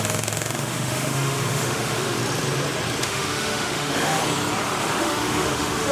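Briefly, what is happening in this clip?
Steady roadside traffic noise with indistinct voices mixed in.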